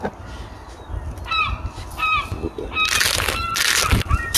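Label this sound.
goose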